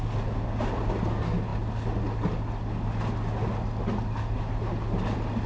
Kos, Greece, at sea level